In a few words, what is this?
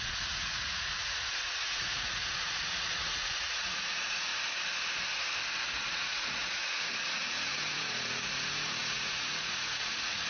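angle grinder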